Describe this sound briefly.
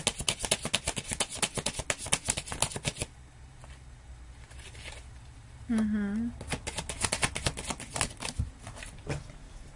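A deck of tarot cards being shuffled by hand.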